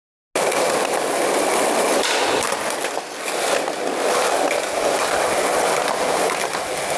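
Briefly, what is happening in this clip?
Skateboard wheels rolling and grinding on concrete ledges and a bench, with repeated sharp clacks from the board popping and landing.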